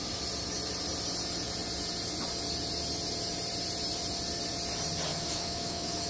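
Steady hiss with a faint low hum underneath, even throughout, with no distinct knocks or clicks standing out.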